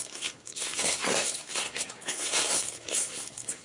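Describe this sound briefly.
Plastic poly mailer bag crinkling and rustling as hands grip and pull at it to get it open, with louder, sharper crackles a few times.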